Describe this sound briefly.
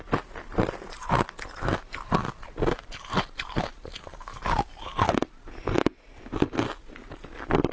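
Close-miked crunching and chewing of freezer frost: a dense, irregular run of crisp crunches as mouthfuls of frost-ice are bitten and chewed.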